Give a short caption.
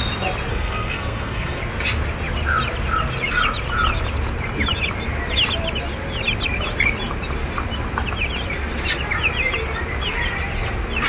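A cage full of aseel chicks peeping, many short high cheeps overlapping one another.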